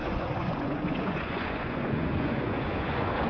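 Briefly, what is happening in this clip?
Breaking surf and churning water with wind buffeting an action-camera microphone, as a kayak rides the waves and spray washes over the camera on its deck.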